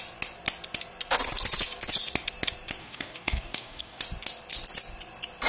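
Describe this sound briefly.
A caged masked lovebird chirping: sharp, high-pitched chirps and clicks in quick bursts with short pauses between, some bursts fast runs of several calls.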